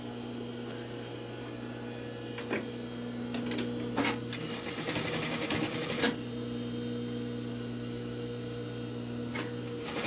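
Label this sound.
sewing machine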